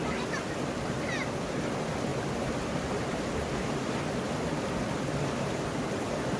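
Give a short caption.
River rapids rushing over a rocky ledge: a steady, even sound of churning white water.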